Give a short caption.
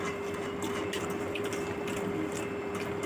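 Close-miked eating sounds: chewing with small wet mouth clicks, and fingers squishing and mixing curry-soaked rice on a plate. A steady low hum runs underneath.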